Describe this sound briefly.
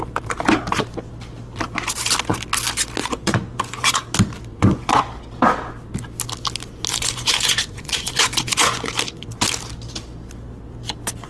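Trading card packs being torn open and cards handled: irregular crinkling and sharp clicks in several bursts.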